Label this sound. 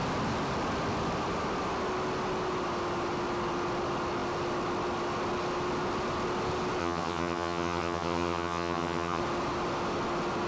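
model airplane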